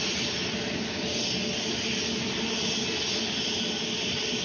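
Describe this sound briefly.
Airbus A350's Rolls-Royce Trent XWB turbofan engines running at taxi power as the airliner rolls slowly: a steady jet rush with a low hum held at one pitch.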